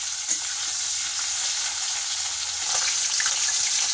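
Turmeric-coated koi fish sizzling steadily in hot oil in a metal kadai, with a few short scrapes and knocks of a metal spatula turning the pieces, most of them about three seconds in.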